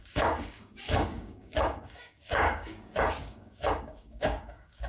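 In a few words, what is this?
knife chopping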